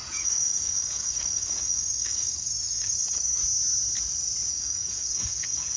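Insect chorus buzzing steadily at a high pitch, stepping up in loudness about a third of a second in. A few light clicks and scrapes come from a knife trimming soil off a mushroom stem.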